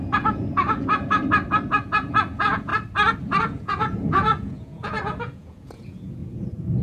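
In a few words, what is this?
chicken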